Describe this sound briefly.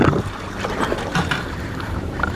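A short cry falling in pitch as a bass is hooked.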